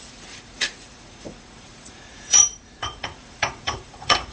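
A steel flat chisel clinks sharply against metal with a brief ring about two and a half seconds in, then a handful of lighter metallic clicks and taps as its shank is slid into the chuck of a Skil Model 731 rotary hammer.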